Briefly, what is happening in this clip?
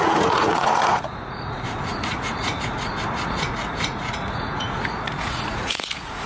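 Hand tools working on a motorcycle engine: scattered clicks, taps and scrapes of a ratchet and wrench on bolts and metal.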